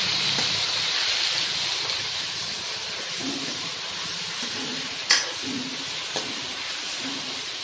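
Onions and tomatoes sizzling in hot oil in a kadhai while being stirred with a spatula. The spatula knocks sharply against the pan about five seconds in and twice near the end.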